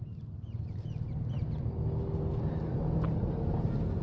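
A steady low motor hum, most likely a vehicle's engine on the street, growing gradually louder. Over it, in the first second and a half, come a few short rising chirps like a small bird's.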